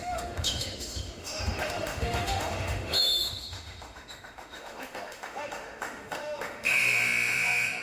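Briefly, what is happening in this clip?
Basketball dribbling and sneaker squeaks on a hardwood gym floor, with voices around the court.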